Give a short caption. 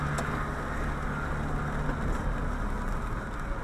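Steady road noise inside a moving car's cabin: low engine hum and tyres running on a wet road.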